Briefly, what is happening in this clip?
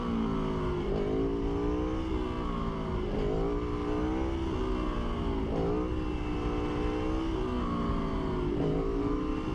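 Aprilia Tuono V4 1100 engine under riding load.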